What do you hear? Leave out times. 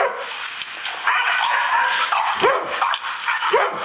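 A Doberman barking repeatedly in reply to recorded dog barking played back on a laptop, the live and recorded barks overlapping.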